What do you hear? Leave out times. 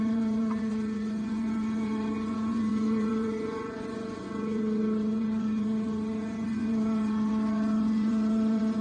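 Hydraulic power unit of a horizontal scrap metal baler running: the electric motor and hydraulic pump give a steady pitched whine that swells and dips a little.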